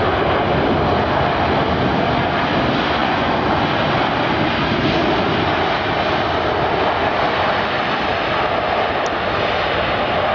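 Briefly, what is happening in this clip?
Boeing 777-300ER's GE90 turbofans in reverse thrust on the landing rollout, a loud steady rush of jet noise, mixed with the hiss of spray thrown up off the wet runway.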